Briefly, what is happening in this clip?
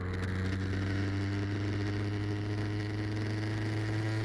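Motorcycle engine under way, climbing slowly in pitch through each gear and dropping sharply at three up-shifts, over a steady rush of wind and road noise.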